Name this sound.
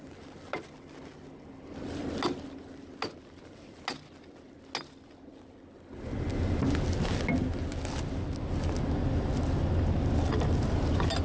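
engine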